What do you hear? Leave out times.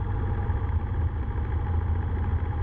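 Cessna F150L's four-cylinder Continental O-200 engine and propeller in flight, running steadily at an even pitch.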